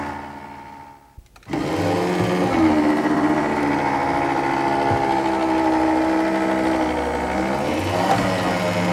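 Escalera electric stair-climbing hand truck's half-horsepower permanent-magnet motor and gearbox whining steadily as it climbs stairs, on a battery run down by 131 steps of climbing. The whine fades out about half a second in, then starts again and runs steadily, its pitch bending briefly near three and near seven and a half seconds in.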